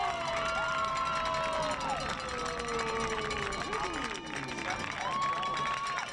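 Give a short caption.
Crowd cheering and shouting at a goal, many high-pitched voices overlapping in long calls that glide downward.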